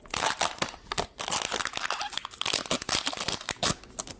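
A Pokémon Burning Shadows booster pack's foil wrapper being torn open and crinkled: a fast, dense run of crackles and rips lasting about four seconds.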